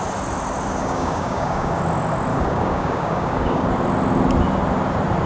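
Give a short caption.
Outdoor ambience of a steady low rumble.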